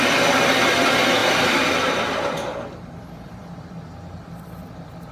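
Metal lathe cutting a steel shotgun barrel: a loud, rough, steady hiss of the cutting tool in the metal. The cut stops between one and a half and two and a half seconds in, and the sound falls away to a low steady hum.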